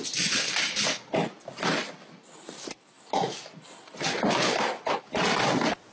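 A cat and a dog scuffling: a run of irregular, short, noisy bursts that stop suddenly about five and a half seconds in.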